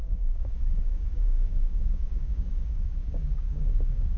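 Steady, muffled low rumble of water noise picked up by a camera held under the water, with almost nothing above the deep rumble. A short muffled voice is heard at the very start.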